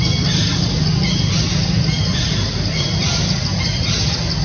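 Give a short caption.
Steady outdoor ambience: a continuous low engine-like rumble under an unbroken high-pitched insect drone.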